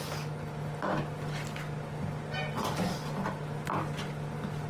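Kitchen knife cutting through raw chicken wings on a wooden cutting board: about six separate knocks of the blade on the board, spaced unevenly, over a faint steady hum.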